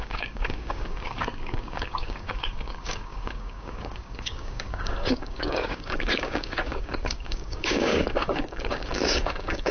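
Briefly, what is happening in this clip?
Close-miked chewing of cooked sea snail meat: a dense run of wet, crunchy bites and mouth smacks.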